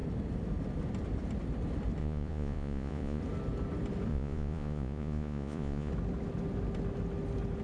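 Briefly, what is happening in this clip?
Airbus A320 cabin noise on landing: steady engine and airflow noise with a faint whine.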